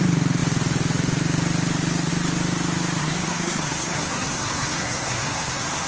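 Small motorcycle engine running as the bike rides off through shallow floodwater, fading out over the first three or four seconds. It leaves the steady rush of fast-flowing floodwater.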